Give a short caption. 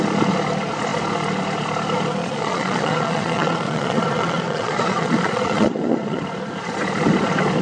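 A boat's engine running steadily, a low hum that holds at one pitch.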